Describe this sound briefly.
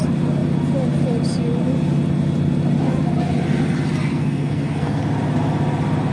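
Underfloor diesel engine of a Class 156 Super Sprinter diesel multiple unit, heard from inside the passenger saloon, running with a loud, steady low drone.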